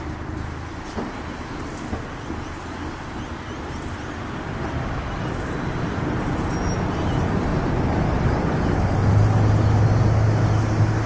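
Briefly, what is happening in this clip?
Road traffic.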